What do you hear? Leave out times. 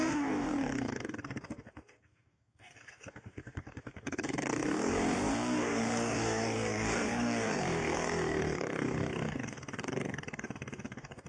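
Honda TRX700XX sport quad's single-cylinder engine revving hard in repeated bursts, its pitch rising and falling with the throttle.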